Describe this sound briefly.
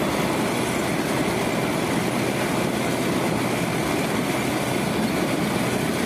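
DT-75 crawler tractor driving in high gear, its SMD diesel engine running steadily under load together with the clatter of its steel tracks, heard from the cab.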